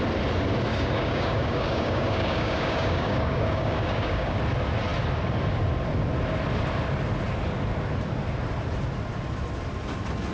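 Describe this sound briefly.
Boeing 787 airliner's Rolls-Royce Trent 1000 turbofans spooling up to takeoff power.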